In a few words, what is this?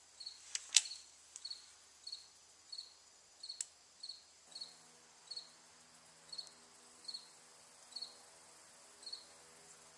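cricket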